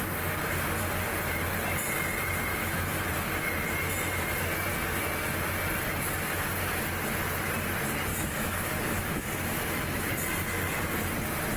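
Column of military trucks passing at parade pace, their engines making a steady low drone.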